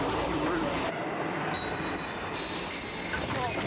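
Train running on the rails, heard from inside a passenger carriage, with a high steady wheel squeal starting a little under halfway in.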